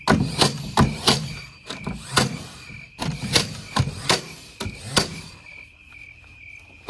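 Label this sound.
circular saw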